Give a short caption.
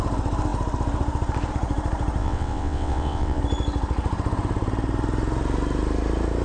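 Motorcycle engine running while riding, with a steady, even exhaust beat.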